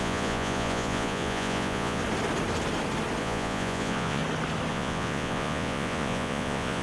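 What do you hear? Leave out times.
Heavy diesel engine noise running steadily.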